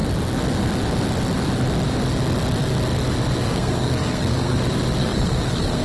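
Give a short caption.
RC model SR22 trainer plane's motor and propeller running steadily in flight, heard from a camera mounted on the plane, with a dense rush of wind over the microphone.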